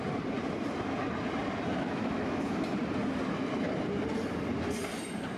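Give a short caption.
Container freight train's wagons rolling past at close range: a steady rumble and clatter of steel wheels over the rails.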